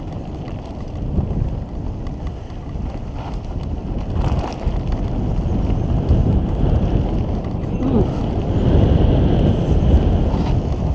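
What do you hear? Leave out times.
Mountain bike descending a dirt trail at speed: wind buffeting the microphone, tyres rolling over dirt, and the bike clattering over bumps with scattered knocks.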